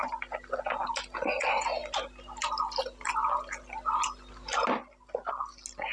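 Close-miked hand-eating sounds: wet chewing and lip smacks, with fingers squelching rice and fish curry gravy together. Gravy is tipped from a glass bowl over the rice about three and a half seconds in, followed by a single sharp knock.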